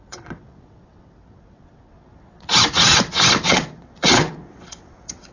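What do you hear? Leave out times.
Milwaukee M12 Surge hydraulic impact driver on its mode 2 setting, driving small screws in short trigger bursts.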